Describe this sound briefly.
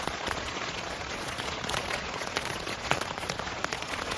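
Steady rain falling on a tent, heard from inside, with many individual drops ticking on the fabric.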